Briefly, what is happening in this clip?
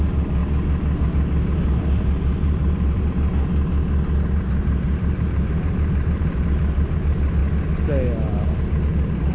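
A city bus running close alongside in street traffic, heard together with wind rumbling on the microphone.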